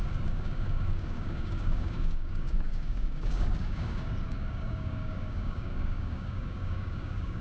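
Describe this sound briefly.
City bus interior while the bus is moving: a steady low rumble of engine and road noise, with a faint steady tone higher up.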